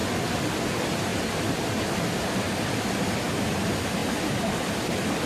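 Rocky mountain stream rushing over stones in a steady, unbroken rush of water.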